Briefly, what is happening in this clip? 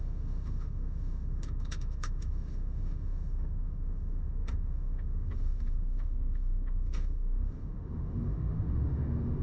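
Renault T480 truck's 13-litre straight-six diesel running on the move, heard from inside the cab as a steady low rumble with road noise.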